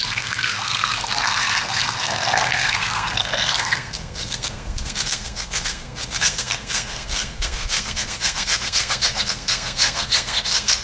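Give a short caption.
Raw potato being grated on a flat stainless-steel hand grater.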